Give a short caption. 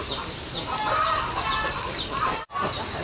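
Farm poultry calling over and over in short clucking bursts, over a steady high insect drone.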